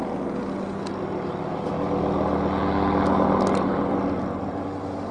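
McDonnell Douglas MD530F helicopter passing low overhead in a fast climb and bank, its turbine and rotor running steadily. The sound swells to its loudest about three to four seconds in, then eases off.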